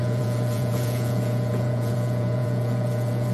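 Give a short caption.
Stainless electric food grinder's motor running with a steady hum while grinding pears, apples and radish.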